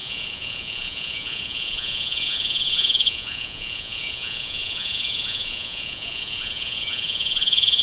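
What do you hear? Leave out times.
Night insects, crickets, chirping in a steady high, pulsing chorus.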